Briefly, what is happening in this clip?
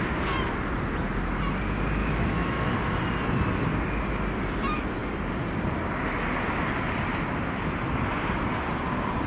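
Distant 2TE25KM two-section diesel locomotive with a freight train, its engines giving a steady drone as it approaches. A few short, faint chirps are heard over it.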